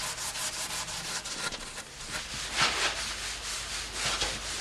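Fine steel wool rubbing oil into a wooden slab surface, a faint scratchy rubbing that swells softly with a few strokes. The wool polishes the timber as the oil is worked in.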